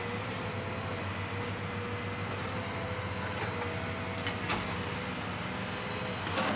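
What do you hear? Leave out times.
Caterpillar 330B L high-reach demolition excavator tearing into a house with its sorting grab: the diesel engine and hydraulics run steadily while timber and masonry crunch and splinter over and over.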